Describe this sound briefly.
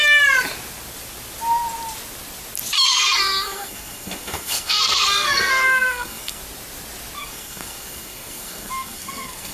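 Siamese kittens meowing.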